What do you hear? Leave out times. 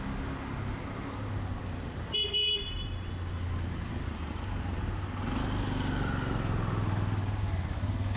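City street traffic, engines and tyres making a continuous rumble.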